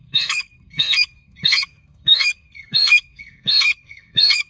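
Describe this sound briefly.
Grey francolin (teetar) hen calling with sharp, high-pitched repeated notes.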